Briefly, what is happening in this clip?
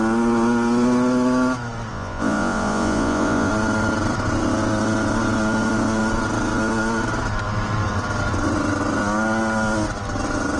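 Suzuki RM125 single-cylinder two-stroke dirt bike engine revving up and down over and over as the throttle is worked, its pitch rising and falling.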